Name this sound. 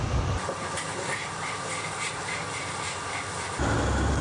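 frying oil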